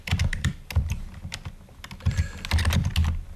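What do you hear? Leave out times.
Computer keyboard typing in quick bursts of keystrokes.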